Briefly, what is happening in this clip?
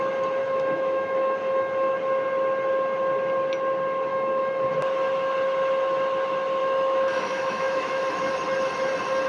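Machine-shop noise from running machinery: a loud, steady, high whine over a rough mechanical rumble.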